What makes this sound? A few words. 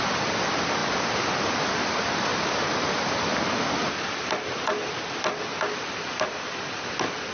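tool strikes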